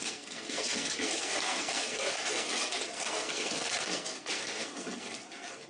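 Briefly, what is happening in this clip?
Latex 260 modelling balloons rubbing and squeaking as hands twist and bend them.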